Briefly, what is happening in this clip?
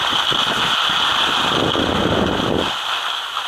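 Skis sliding and scraping over groomed, packed snow on a descent: a steady hiss that swells and eases several times, with a few light clicks.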